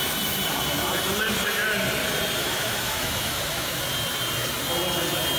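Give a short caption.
Electric motor and propeller of a small RC foam aerobatic plane whining steadily while it hangs on its prop close by. The whine fades as it flies away.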